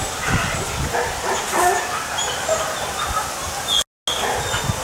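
Kelpie-mix dog making soft whimpers and small yips, over low handling rumble; the sound drops out briefly a little past two-thirds through.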